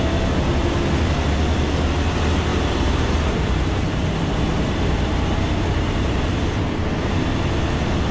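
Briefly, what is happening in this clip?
Ikarus 435 articulated diesel bus on the move, heard from inside the passenger cabin: a steady low engine drone with road noise, and a drivetrain whine that slowly rises and falls in pitch as the bus gathers and loses speed.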